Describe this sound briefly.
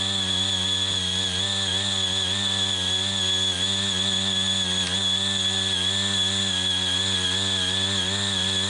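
Small engine of a CY80 foldable power tiller running steadily while it tills.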